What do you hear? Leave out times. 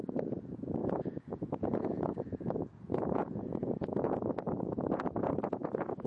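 Irregular rustling and wind buffeting on the microphone of a camera held close to a dog nosing through grass.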